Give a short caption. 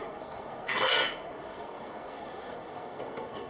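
Scattered light metal clinks and knocks of hardware and tools being handled while the T-top stabilizer is fitted to the boat console.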